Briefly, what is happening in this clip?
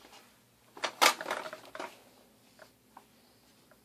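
Plastic push walker toy rolling over carpet, its wheels and plastic parts giving scattered light clicks and rattles.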